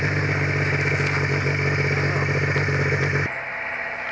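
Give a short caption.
Snowmobile engine running steadily.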